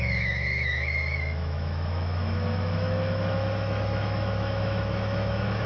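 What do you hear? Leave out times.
1964 Chevy pickup doing a burnout: the engine runs hard and steady while the rear tyre spins on the concrete.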